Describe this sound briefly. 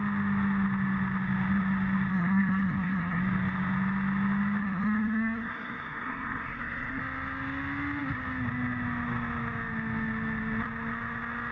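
Sport motorcycle engine heard from a camera mounted on the bike.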